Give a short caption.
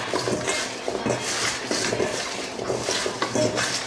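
Cubed red potatoes and cherry tomatoes being tossed by hand in a stainless steel mixing bowl, the pieces knocking and rattling irregularly against the metal.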